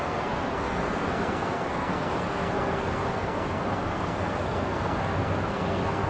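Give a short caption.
Downtown city traffic heard at a distance from a rooftop: a steady, unbroken wash of road noise with a faint steady hum running through it.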